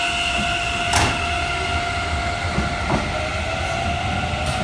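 Keikyu 1000 series electric train with a steady electrical whine over a low rumble; the whine dips slightly about three seconds in and then slowly rises. A sharp click about a second in and another near the end.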